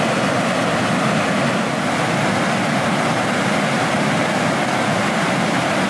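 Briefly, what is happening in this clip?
Water rushing over a low concrete river weir: a loud, continuous, steady pour.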